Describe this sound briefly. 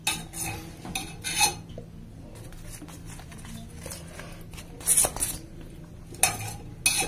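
Metal spoon clinking and scraping against a dish as ghee is spread on rotis: short, scattered clinks.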